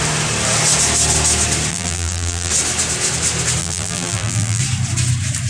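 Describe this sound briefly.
Soapy scrubbing of a road bike's saddle by hand, a quick run of rubbing strokes, over a low steady hum.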